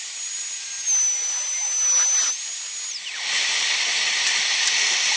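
Homemade CNC router cutting 6 mm plywood with a 2-flute 6 mm router bit: a steady high hiss with a thin high whine over it. About two and a half seconds in, the whine falls away and the hiss grows louder.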